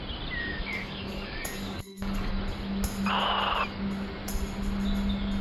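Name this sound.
owl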